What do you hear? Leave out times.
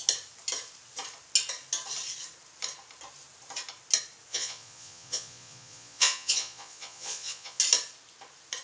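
Vegetables being stirred in a metal pot as they sauté.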